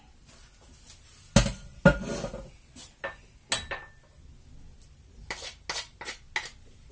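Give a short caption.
Kitchenware clatter as a wooden spoon scrapes and knocks the mixture out of a stainless steel frying pan onto a china plate.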